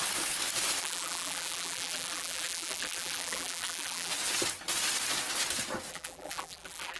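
Crumpled brown kraft packing paper rustling and crackling as it is pulled by hand out of a cardboard shipping box. The rustle is continuous for the first four and a half seconds or so, then breaks into scattered crackles.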